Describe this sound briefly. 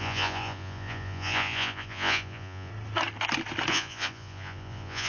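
Skis and ski poles clattering and knocking together in several bursts as they are picked up and shifted by hand, over a steady low hum.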